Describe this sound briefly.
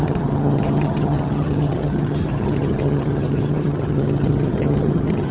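Palm squirrel nibbling a green seed stem: rapid, irregular little crunching clicks from its teeth, over a steady low background rumble.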